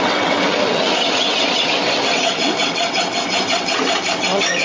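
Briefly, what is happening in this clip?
Metal lathe turning a part: the cutting tool scraping and squealing against the spinning workpiece over the belt-driven machine's running.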